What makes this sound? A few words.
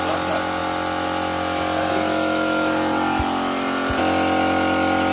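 motor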